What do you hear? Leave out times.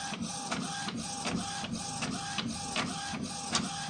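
Epson XP-2105 inkjet printer printing a photo.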